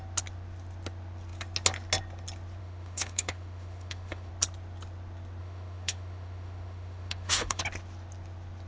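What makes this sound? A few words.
glass handling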